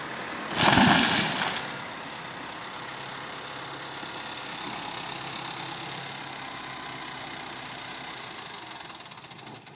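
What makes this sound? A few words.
chainsaw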